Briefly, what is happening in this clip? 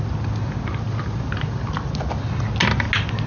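Dog crunching pieces of dry dog food: a few sharp crunches just as it takes a piece from the hand.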